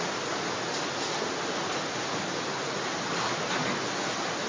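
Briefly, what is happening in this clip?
Floodwater rushing and churning in a steady, even wash of water noise.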